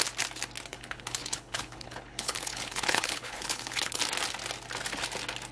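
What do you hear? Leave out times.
Plastic packaging crinkling and rustling as it is handled and opened to get a folded cotton flour sack towel out.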